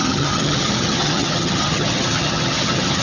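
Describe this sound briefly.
Tractor-driven multicrop cutter thresher running steadily while soybean plants are fed into it: a continuous engine drone mixed with the threshing machinery's whir.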